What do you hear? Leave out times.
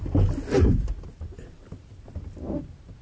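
Lake water sloshing and splashing against the side of a canoe, with knocks on the hull, as a bass is held in the water at the gunwale.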